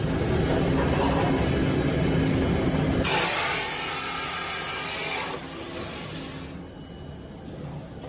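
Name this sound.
pipe cutter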